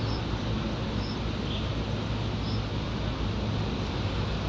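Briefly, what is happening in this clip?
Steady outdoor street ambience: a low rumble of distant traffic, with a few short, faint high chirps scattered through it.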